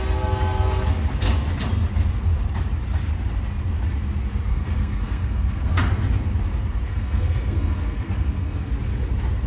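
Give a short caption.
Freight train cars rolling past with a steady low rumble and clattering wheels, with a few sharp clanks. Meanwhile the locomotive's multi-chime air horn sounds four blasts: long, long, short, long. This is the standard warning for a road grade crossing ahead.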